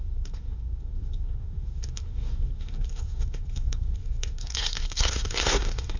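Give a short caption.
Baseball cards being handled and slid past one another with light clicks.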